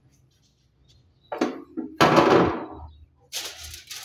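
Aluminium foil crinkling and rustling in three short bursts, the loudest about halfway through, as a marinated leg of mutton is handled and shifted on it.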